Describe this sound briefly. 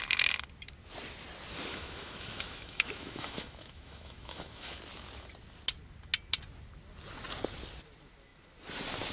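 Small ice-fishing line reel clicking rapidly as line runs off it, lowering a loaded bait feeder through the ice hole.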